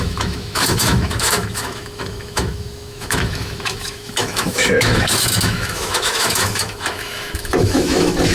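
Scattered clicks, taps and light knocks of small metal parts and plastic tubing being handled as a CO2 laser engraver's head, with its nozzle and mirror mount, is reassembled. A brief louder rustle comes about five seconds in.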